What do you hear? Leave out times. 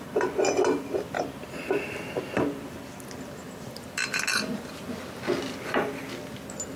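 Scattered metallic clinks and light scrapes as the cylinder head of a Copeland 4R/6R compressor is set in place and its head bolts are handled and started into their holes by hand. The clinks are irregular.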